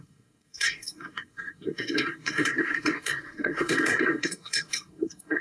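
A small Phillips screwdriver unscrewing a screw from the plastic roller end cap of a Gtech AirRam vacuum: a run of small, irregular clicks and scrapes that starts about a second in.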